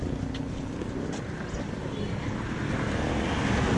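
A tricycle's motorcycle engine running steadily while the tricycle stands at a stop, getting louder near the end, with a couple of light knocks early on.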